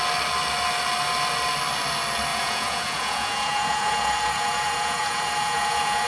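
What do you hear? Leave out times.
Metal lathe running under power on a thread-cutting pass (M40x1.5), a steady whine with several tones.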